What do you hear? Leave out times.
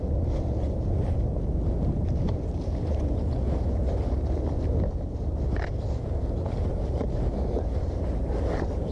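Wind buffeting the camera microphone: a loud, steady low rumble, with faint crunches of footsteps in dry fallen leaves now and then.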